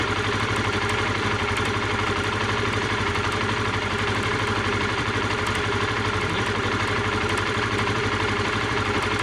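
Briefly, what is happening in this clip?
Honda CBR125R's single-cylinder four-stroke engine idling steadily.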